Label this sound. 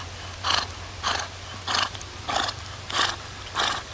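dog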